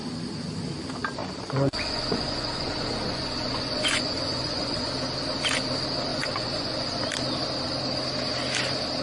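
Steady, high-pitched drone of an insect chorus in forest. After a cut about one and a half seconds in, a low hum joins, and scattered sharp clicks come every second or two.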